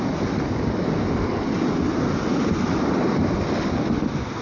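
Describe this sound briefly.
Ocean surf washing and churning in the shallows, with wind buffeting the microphone.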